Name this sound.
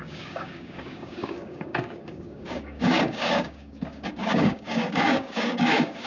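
handsaw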